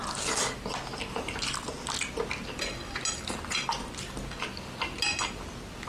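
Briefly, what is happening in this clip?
Close-up eating sounds: wet chewing and lip smacks on chicken satay coated in curry sauce, a dense run of irregular small clicks and squelches, with rice and sauce squished by hand in the bowl.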